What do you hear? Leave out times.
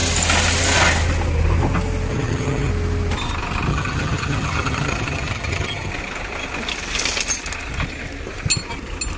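Backhoe loader's diesel engine running while a bucket of railway ballast stones pours into a tractor trolley with a rattling rush.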